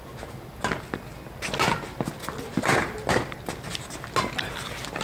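Badminton rackets striking a shuttlecock in a rally: a series of sharp hits roughly a second apart, the loudest about three seconds in.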